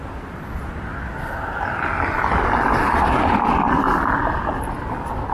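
A road vehicle passing along the street, its noise swelling to a peak about three and a half seconds in, then fading away.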